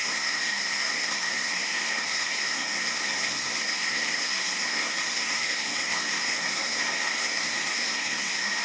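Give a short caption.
Large horizontal band sawmill cutting lengthwise through a squared log: a steady, loud, high whine of the blade in the wood.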